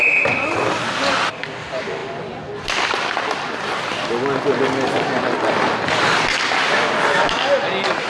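Ice hockey play in a rink: three sharp cracks of sticks striking the puck, spaced a few seconds apart, over spectators' chatter. A short high whistle tone sounds at the very start.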